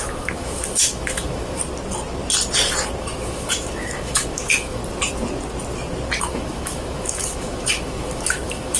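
Close-up eating sounds of braised chicken hamonado: wet chewing and lip smacks with sticky squelches as fingers pull the meat apart, coming as scattered short clicks, the sharpest about half a second in.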